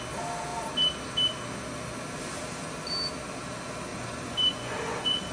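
About seven short, high beeps at uneven spacing, each the touch-trigger probe signalling a contact point as it probes the bottle neck. They sound over a steady low hum from the machine.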